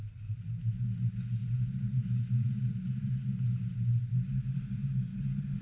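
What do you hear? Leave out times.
Skis running and scraping over groomed snow, with wind rushing over the camera's microphone.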